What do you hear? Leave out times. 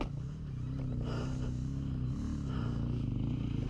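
Dirt bike engine idling steadily, with a few sharp knocks and scrapes of handling around it.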